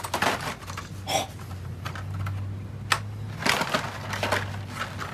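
Plastic blister packs and cardboard-backed toy car packages clicking and crinkling irregularly as hands rummage through baskets of them, over a low steady hum.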